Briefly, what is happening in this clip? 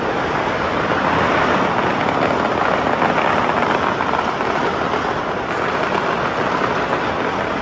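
Many distant fireworks going off across the city at once, merging into a steady, dense crackling rumble with no single bang standing out.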